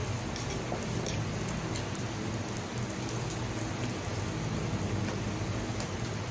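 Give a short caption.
Pork and sausages sizzling on an electric grill plate: a steady crackling hiss, with a few light clicks over it.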